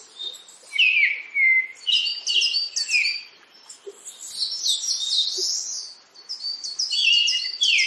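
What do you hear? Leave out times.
Small bird chirping and twittering in short runs of quick, high notes, one run after another with brief gaps.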